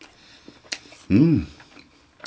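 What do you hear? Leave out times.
A person chewing a pan-fried hotteok (Korean sweet pancake), with small wet mouth clicks and crackles scattered throughout.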